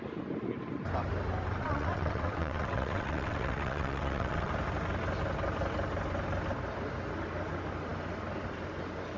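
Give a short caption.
Outdoor shopping-street ambience.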